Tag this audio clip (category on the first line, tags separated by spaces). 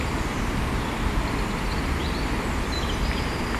Soundscapes > Nature
nature natural-soundscape artistic-intervention alice-holt-forest soundscape field-recording sound-installation weather-data phenological-recording Dendrophone raspberry-pi modified-soundscape data-to-sound